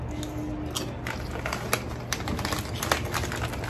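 Potato chips being bitten and chewed close to the microphone: a run of sharp, irregular crunches.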